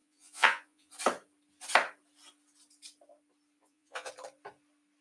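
Knife chopping a green apple on a wooden chopping board: three sharp chops in the first half, then a quick cluster of lighter cuts near the end, over a faint steady hum.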